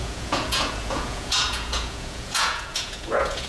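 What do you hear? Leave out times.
Dogs in kennels barking several times in short, sharp bursts.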